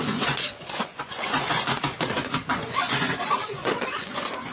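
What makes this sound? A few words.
hand tools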